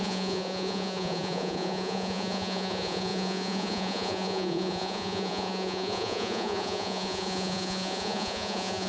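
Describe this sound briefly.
Upright vacuum cleaner running over carpet.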